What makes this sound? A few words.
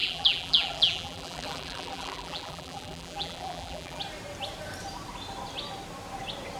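bird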